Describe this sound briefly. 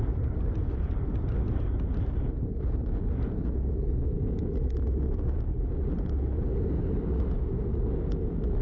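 Wind rushing over the microphone of a GoPro mounted on a road bike's handlebars while riding at speed, a loud steady rumble mixed with tyre and road noise. Occasional light clicks and rattles from the bike over the road surface.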